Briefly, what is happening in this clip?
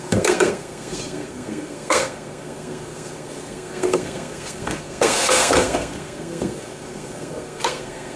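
Flexible spatula scraping and knocking against a stainless steel mixing bowl while scooping out soft butter cookie dough: irregular taps with a couple of longer scrapes.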